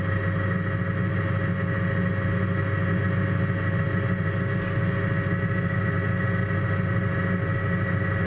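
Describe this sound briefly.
Helicopter engine and rotor running steadily, heard from inside the cockpit: a steady whine over a low drone that keeps an even pitch and level throughout.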